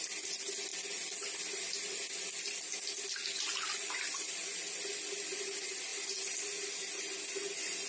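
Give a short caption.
Tap water running into a sink.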